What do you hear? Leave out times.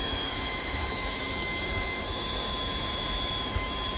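Electric hydraulic pump of a scale RC Mercedes-Benz Actros 8x8 tipper truck whining at a steady pitch while the raised tipper body is lowered.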